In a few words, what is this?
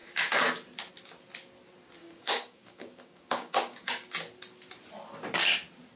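plastic container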